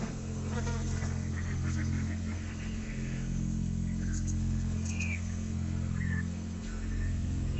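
Bush ambience of insects buzzing and chirping, with a few short falling bird whistles from about halfway through to near the end, over a low steady hum.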